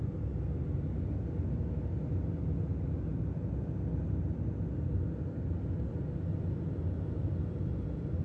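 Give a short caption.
Steady low drone of a jet airliner's cabin in flight: engine and airflow noise through the fuselage.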